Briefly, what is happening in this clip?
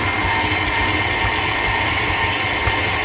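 KitchenAid Artisan stand mixer running steadily, its wire whisk beating a cream mixture in the stainless steel bowl: an even motor whine with a couple of steady tones.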